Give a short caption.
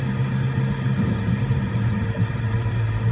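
Voron 3D printer printing: stepper motors whirring in short tones that keep changing pitch as the head moves, over a steady fan hum.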